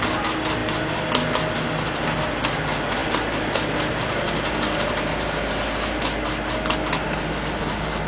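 A stiff-bristled brush scrubbing a printed circuit board around a microcontroller's pins, a rapid, irregular scratching made of many small clicks, cleaning off residue left by desoldering.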